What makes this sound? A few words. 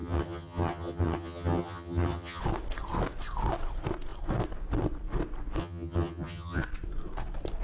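ice chewing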